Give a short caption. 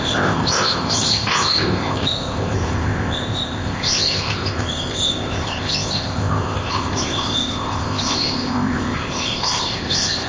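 Small birds chirping: short high calls repeating irregularly over a steady background noise.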